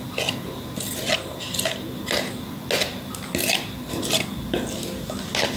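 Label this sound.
slime pouring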